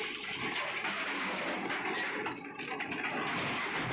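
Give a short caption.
Twin-shaft scrap metal shredder tearing and crushing sheet steel, a bicycle and wire between its slow-turning toothed cutter shafts: a dense grinding, crunching noise.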